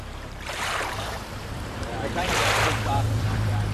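Aluminium fishing boat's motor running, its low hum growing louder about halfway through as the boat picks up speed, with gusts of wind rushing over the microphone.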